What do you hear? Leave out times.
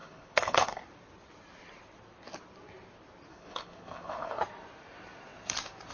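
A plastic lunch box and its lid being handled: scattered light clicks and taps in several small clusters.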